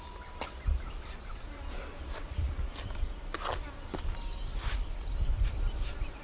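Outdoor ambience of small birds chirping in short, rising calls every second or so, over a low rumble of wind on the microphone and scattered soft clicks.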